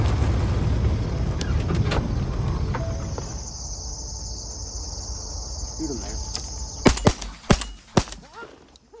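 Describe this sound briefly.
Shotguns firing at pigeons.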